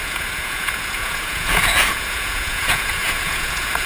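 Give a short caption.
Shallow river water running over cobbles, faint and muffled as heard through a camera's waterproof housing, with a couple of brief knocks.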